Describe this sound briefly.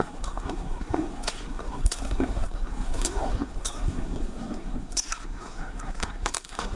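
Close-miked biting and chewing of a lump of baked Chinese loess clay: dense, crisp crunches and crackles as chunks break off and are ground between the teeth.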